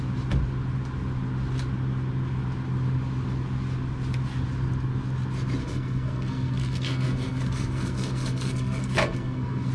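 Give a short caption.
A steady low mechanical hum, with a few sharp clicks and light scrapes of a knife against a plastic cutting board as a rockfish fillet is skinned.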